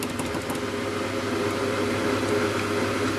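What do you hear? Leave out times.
A steady machine hum, a droning tone with several pitches stacked over a hiss, slowly growing a little louder.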